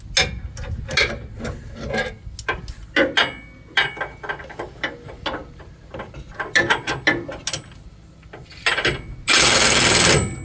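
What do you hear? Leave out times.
Ratchet wrench and socket tightening the 19 mm bolt of a truck's adjustable track bar: irregular metallic clicks and clanks.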